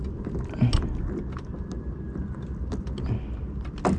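Small clicks and light knocks of gear being handled in an inflatable boat, a stronger knock about a second in and another near the end, over a low steady rumble.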